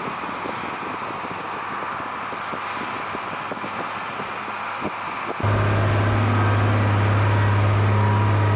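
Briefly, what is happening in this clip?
Mercedes-Benz Unimog U1700L's six-cylinder turbo-diesel engine pulling steadily under load up a steep sandy climb.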